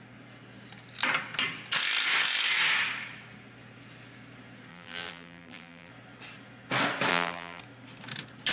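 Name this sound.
impact wrench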